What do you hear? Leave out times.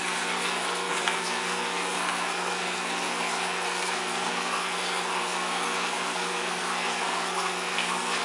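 Aquarium pump and filter running: a steady rush of moving, splashing water over a constant low electrical hum.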